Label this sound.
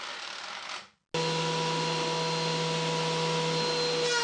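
thickness planer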